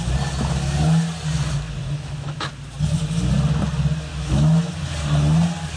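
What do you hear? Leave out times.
Toyota Tacoma's 3RZ four-cylinder engine revving in repeated bursts as the truck crawls over rocks.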